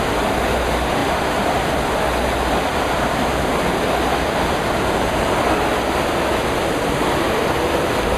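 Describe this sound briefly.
Steady rushing whoosh of many Concept2 rowing machines' air-resistance flywheel fans spinning together under hard rowing.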